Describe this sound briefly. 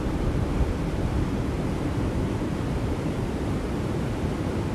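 Fast mountain river rushing through whitewater rapids: a steady, unbroken rush of water.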